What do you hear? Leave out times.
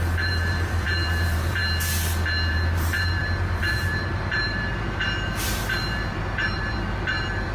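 Metrolink F125 diesel-electric locomotive running with a steady deep engine drone as the train arrives and stands at the platform.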